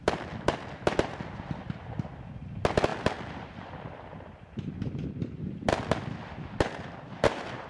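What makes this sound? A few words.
fireworks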